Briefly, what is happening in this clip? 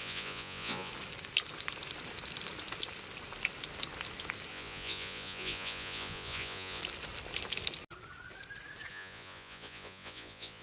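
Bread pakoras deep-frying in hot oil: a steady sizzling hiss.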